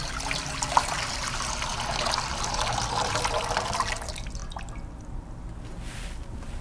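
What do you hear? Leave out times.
Water poured from a glass pitcher into a shallow bowl.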